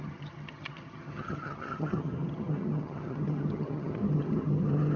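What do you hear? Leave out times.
Wind buffeting the microphone over the tyre noise of a mountain bike ridden fast on a tarmac lane, with scattered clicks.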